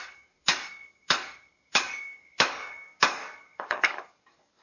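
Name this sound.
hammer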